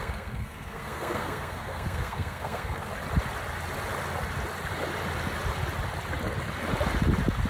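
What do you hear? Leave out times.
Small waves washing onto a sandy shore.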